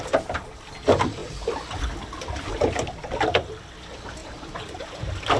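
Sea water lapping and sloshing against the hull of a small boat, in uneven surges.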